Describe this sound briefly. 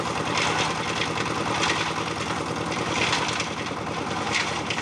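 A towed concrete mixer's engine running steadily under load while its drum turns.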